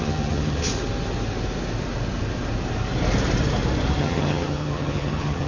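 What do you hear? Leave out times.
KAI CC 203 (GE U20C) diesel-electric locomotive passing close by at slow speed, its diesel engine running over the rumble of wheels on rails.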